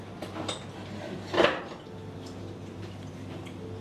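A wooden spoon clinking and scraping against a ceramic cup of steamed egg: a few light clicks, then one louder scrape about one and a half seconds in, over a steady low hum.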